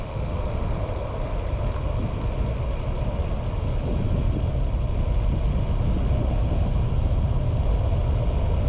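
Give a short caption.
Wind rushing over a handlebar-mounted GoPro's microphone as a Trek Domane road bike rolls along a lane, with tyre and road noise underneath.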